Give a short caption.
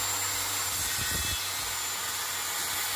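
Bosch GKS 140 electric circular saw starting up abruptly and cutting through a wooden board, a loud steady whine over the rasp of the blade in the wood.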